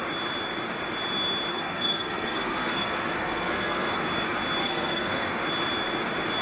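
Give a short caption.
A steady rushing noise, like air or machinery running, with thin high whistling tones.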